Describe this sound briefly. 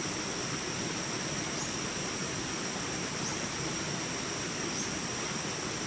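Shallow stream water rushing and splashing over rocks in small rapids, a steady, unbroken rush. A thin steady high-pitched drone sits above it.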